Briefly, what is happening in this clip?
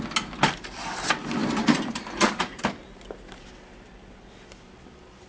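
Cash register drawer being rummaged.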